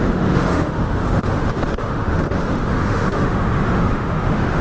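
Steady wind rush over the microphone of a moving Honda SH125i scooter, with the scooter's single-cylinder engine running underneath.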